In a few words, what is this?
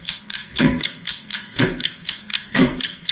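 ticking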